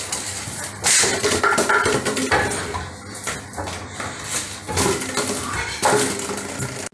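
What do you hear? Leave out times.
Loud rushing noise like running water, with frequent clattering knocks mixed in.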